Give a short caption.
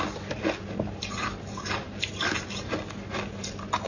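Hard ice being bitten and chewed close to the microphone: a dense run of crunches and cracks over a low steady hum.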